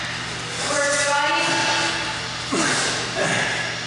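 A person's voice: one drawn-out vocal sound lasting about a second, starting about a second in, then fainter short voice sounds, over a steady low hum.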